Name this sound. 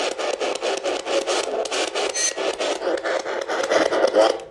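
spirit box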